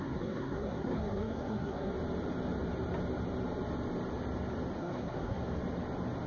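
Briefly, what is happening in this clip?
Steady hum and hiss of lab test-equipment cooling fans and room ventilation.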